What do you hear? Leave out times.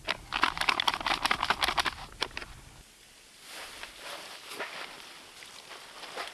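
Breaded crappie fillets frying in vegetable oil in a pan over a campfire.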